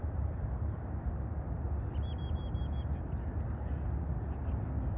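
Steady low outdoor rumble, with a quick run of about five high chirps about two seconds in.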